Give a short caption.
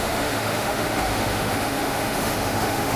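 Tractor-driven wheat thresher running under load as wheat is fed in: the tractor engine and the belt-driven threshing drum make a continuous mechanical drone.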